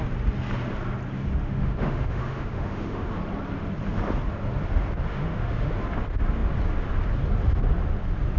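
Outboard motors of center-console boats running at speed, a low engine drone mixed with the splash and wash of the hulls through choppy water. Wind gusts on the microphone.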